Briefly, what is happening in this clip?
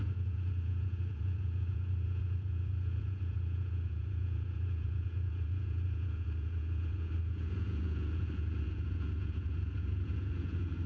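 Aprilia RSV4's V4 engine running steadily at road speed, heard from the rider's seat.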